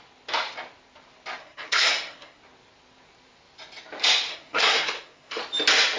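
Control levers of a John Deere 185 riding mower being worked back and forth through their freshly fitted bezels: a string of short scraping clunks of metal lever against bezel and frame, about ten in all, in two groups with a lull in the middle.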